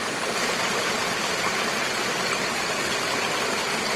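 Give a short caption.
A rocky mountain stream running and splashing over stones in small cascades, a steady rushing of water.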